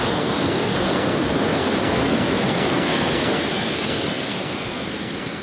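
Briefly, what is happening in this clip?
Ocean surf breaking on a beach.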